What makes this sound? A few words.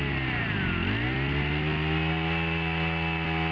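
brush cutter engine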